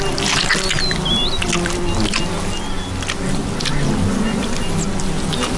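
Olive baboon chewing and smacking wetly on a honeycomb, a run of sharp clicking smacks, with bees buzzing in a low steady hum around it. A small bird chirps once about one and a half seconds in.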